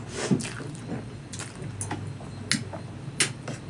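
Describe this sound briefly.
Close-miked eating of chowmein noodles: chewing, with several short hissy bursts as noodles are drawn into the mouth and scattered sharp clicks of a metal fork and spoon against the plate.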